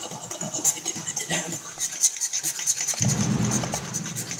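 Vocal beatboxing heard over a voice-chat connection: quick hi-hat-like clicks and hisses, joined about three seconds in by a low, buzzing bass sound.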